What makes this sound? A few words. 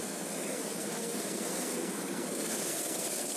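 go-kart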